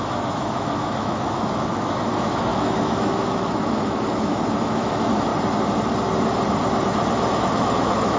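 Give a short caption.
LNER Class 43 HST diesel power car pulling out and passing close by, its engine building up as it moves off.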